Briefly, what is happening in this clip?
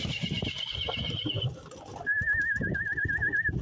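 A loft of domestic red pigeons cooing and shuffling, with wings fluttering.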